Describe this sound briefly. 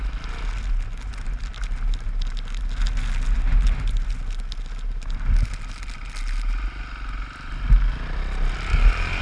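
Dirt bike engine running as it rides through snow, under a heavy steady rumble of wind on the helmet-mounted microphone.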